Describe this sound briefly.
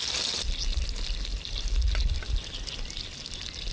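Egg and sausages sizzling in a metal pan over a campfire, the sizzle growing louder as baked beans are poured in from a can.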